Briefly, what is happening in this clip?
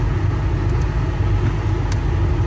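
Steady low rumble of a car engine idling, heard inside the cabin, with a few faint clicks.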